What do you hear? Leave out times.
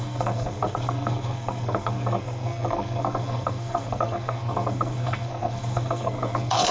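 A small pump hums steadily while liquid trickles and patters from a tube into a plastic nutrient tank.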